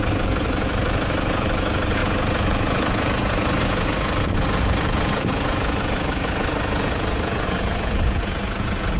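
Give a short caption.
Toyota Hilux's turbodiesel engine running at low revs as the pickup crawls down a steep sandy track.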